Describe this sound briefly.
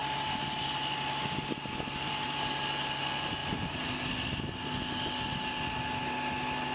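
Heavy wrecker's diesel engine running steadily under load, with a high hydraulic whine, as it powers the boom and winch lines pulling on a rolled-over cement truck.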